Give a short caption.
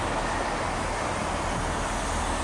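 GWR diesel multiple unit running past at a platform.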